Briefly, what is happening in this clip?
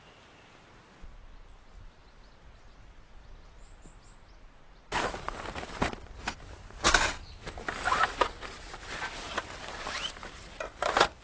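Camping gear being unpacked by hand: irregular sharp clinks and clatters of metal kit mixed with the rustling of a fabric rucksack.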